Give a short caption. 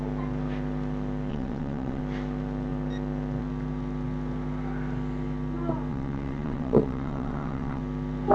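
Steady electrical mains hum with buzzy overtones, picked up on the recording.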